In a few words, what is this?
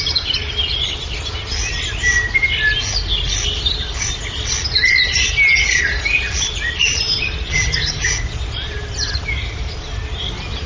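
birds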